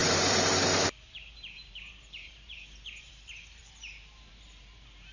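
Electric blender running as it blends yogurt and cashew nuts into a paste, then cutting off suddenly a little under a second in. Afterwards a faint run of short falling chirps, about three a second, from a bird.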